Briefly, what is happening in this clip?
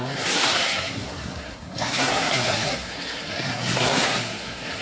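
Jet ski engine running at speed out on the water.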